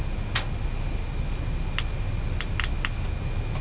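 About six small, sharp plastic clicks spread over a few seconds: the button of a rechargeable hand warmer/power bank being pressed to switch on its built-in flashlight. There is a low steady rumble underneath.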